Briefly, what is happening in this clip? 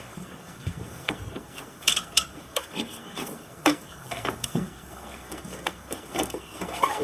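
Handling noise: irregular clicks, taps and knocks as an HDMI cable and its plugs are handled, a few sharper knocks standing out.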